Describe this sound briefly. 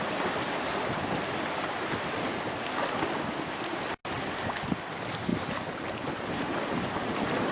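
Choppy sea water washing and splashing in a steady rush, with wind buffeting the microphone.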